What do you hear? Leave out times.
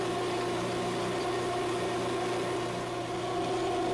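Small bench metal lathe running at steady speed, its motor and drive giving a steady hum and whine, while a small twist drill in the tailstock chuck is fed slowly into the spinning workpiece.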